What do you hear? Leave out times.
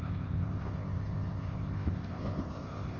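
Wind rushing over the microphone with choppy sea water washing around a small kayak: a steady rushing noise over a constant low rumble.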